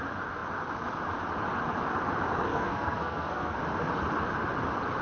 Sound effects > Vehicles
cars passing by near2
Busy traffic nearby on a wet highway road. Recorded in an urban setting in a near-zero temperature, using the default device microphone of a Samsung Galaxy S20+.
car, cars, road, traffic